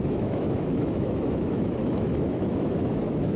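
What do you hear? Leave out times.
Wind blowing hard across the microphone.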